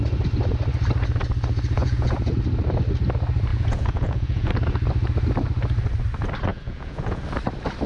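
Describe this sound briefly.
Strong wind buffeting the microphone.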